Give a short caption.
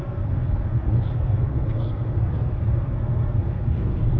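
Steady, loud low rumble picked up by an outdoor nest-camera microphone, with a few faint, short high chirps scattered through it.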